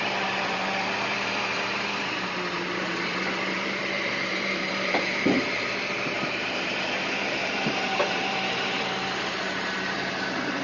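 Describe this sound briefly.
Steady motor drone from a nearby concrete-block-making machine.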